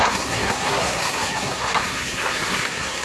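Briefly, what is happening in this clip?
Freight train of loaded hopper wagons rolling past.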